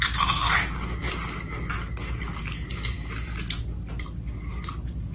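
Someone chewing crunchy cheese puff balls, with a few faint, scattered crunches.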